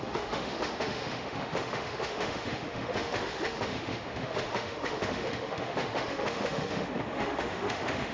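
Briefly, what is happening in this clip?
Express train hauled by a WAP-4 electric locomotive passing close by at speed, its coaches' wheels beating a rhythmic clickety-clack over the rail joints.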